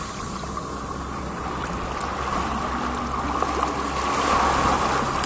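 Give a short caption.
Small sea waves washing in and breaking at the water's edge, close to the microphone, rising to three louder rushes of surf. A low steady hum runs underneath.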